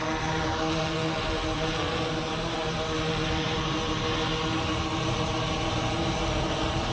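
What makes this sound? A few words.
drone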